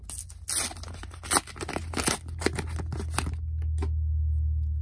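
Wrapper of a pack of footy trading cards being torn open by hand: a run of sharp crackling rips and crinkles over about three seconds, loudest in the first second and a half.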